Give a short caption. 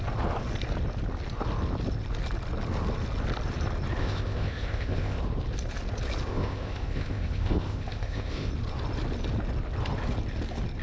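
Mountain bike descending fast on dry, loose dirt singletrack: steady wind rumble on the camera's microphone, with tyre crunch and knocks and rattles from the bike over bumps.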